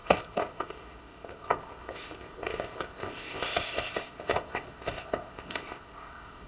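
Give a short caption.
Small clicks and rattles of parts and tools being handled while relays are pulled from a motorcycle's fuse and relay box.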